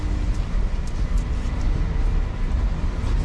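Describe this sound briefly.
Interior running noise of an SJ X2000 high-speed train in motion: a steady low rumble with a few faint light clicks and rattles.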